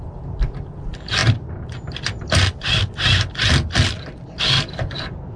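Drill run in a series of short bursts, drilling out the remnant of an old rivet in the compartment door's latch opening.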